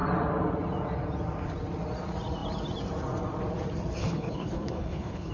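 Birds chirping a few times over a steady low drone with an even pitch, which is loudest at the start and slowly fades.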